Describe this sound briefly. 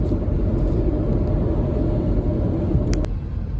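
Cabin noise inside a moving 2001 Audi A4 2.8 Quattro: a steady low rumble of road, tyre and engine noise.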